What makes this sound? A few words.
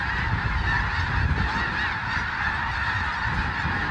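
snow goose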